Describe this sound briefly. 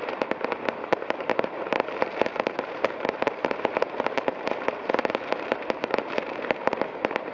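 Fireworks display: aerial shells bursting and crackling in a dense, unbroken barrage of bangs and crackles with no pause.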